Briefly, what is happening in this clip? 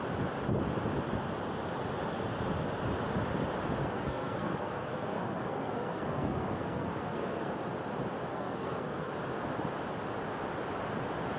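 Rough sea surf breaking and washing up the beach in a steady rush of white water.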